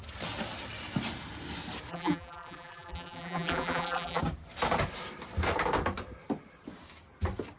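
Irregular knocks, clicks and rustling inside a small wooden boat cabin, from someone moving about and handling the camera, with the loudest knocks near the middle.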